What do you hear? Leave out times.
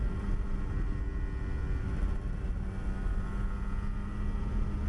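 Kawasaki Ninja RR 150's two-stroke single-cylinder engine running through an Eighty Racing aftermarket exhaust, mostly at steady revs.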